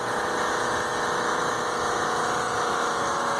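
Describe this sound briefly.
Large commercial air-conditioning equipment running: a steady, even drone made of several held tones over a noisy hum.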